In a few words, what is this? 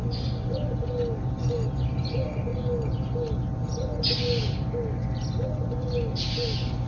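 dove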